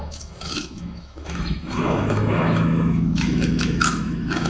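Mouth sounds of someone eating with her hand: chewing and lip smacking, with a few sharp clicks. A steady low hum runs underneath.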